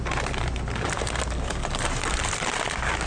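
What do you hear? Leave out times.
Plastic snack bag crinkling and rustling as it is handled and pulled off a shelf.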